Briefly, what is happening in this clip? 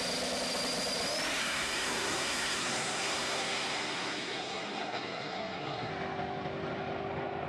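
A steady low rumble.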